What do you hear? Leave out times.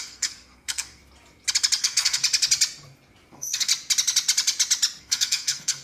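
Eurasian tree sparrow giving rapid chattering rattles, burst after burst with short gaps.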